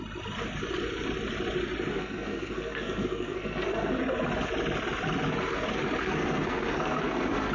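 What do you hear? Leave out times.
John Deere 5038D tractor's diesel engine running as it pulls a trolley loaded with mud, the JCB 3DX backhoe's engine running alongside.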